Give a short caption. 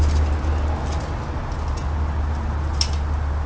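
About a dozen scattered sharp clicks and taps, some in quick pairs, from birds pecking seed and shifting on a metal tube feeder, with a common grackle feeding at it. Under them runs a steady low rumble.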